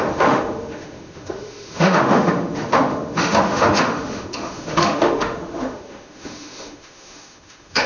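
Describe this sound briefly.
Old steel body panel scraping and creaking in a series of strains as its bottom edge is bent with locking pliers.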